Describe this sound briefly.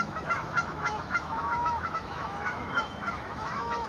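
Swans calling.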